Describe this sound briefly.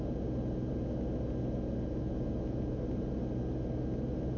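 Beechcraft Bonanza F33's piston engine and propeller droning steadily in flight, a constant low hum with no change in pitch.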